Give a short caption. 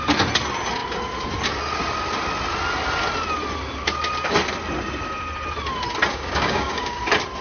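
Autocar ACX garbage truck with an Amrep automated side-loader body, working along the curb and driving up. A steady engine rumble runs under a whine that repeatedly rises and falls in pitch.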